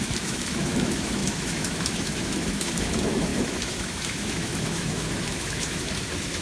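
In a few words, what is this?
thunderstorm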